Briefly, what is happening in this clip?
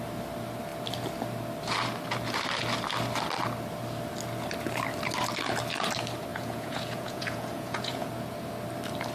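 A dog crunching and chewing a hard treat.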